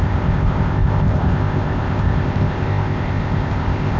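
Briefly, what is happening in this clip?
Steady cabin drone of a 2003 Chevrolet Suburban cruising, with low engine and road rumble heard from inside the cab. It holds an even pitch and level throughout, with no rev flare.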